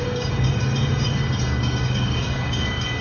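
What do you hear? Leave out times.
Tugboat's diesel engines running steadily while pushing a grain barge at slow speed.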